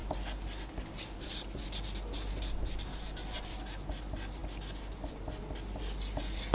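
Felt-tip marker writing on paper: a run of short scratchy strokes, with a sharper tap about six seconds in as the pen comes down.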